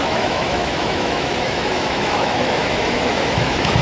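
Steady, even rushing noise, with a faint knock about three and a half seconds in.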